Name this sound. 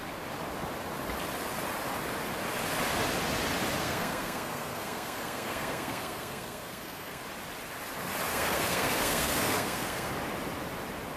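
ocean waves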